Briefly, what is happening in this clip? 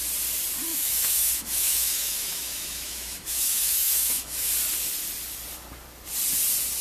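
A hot clothes iron fitted with a Teflon-coated iron shoe is glided back and forth over a shirt. It makes a dry rubbing hiss in repeated strokes, with brief breaks between them.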